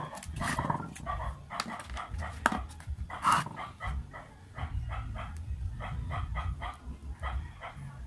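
A dog barking in quick series of short barks, about three to four half a second in places, over low knocking and rubbing of hands handling a small electric water pump and its cord.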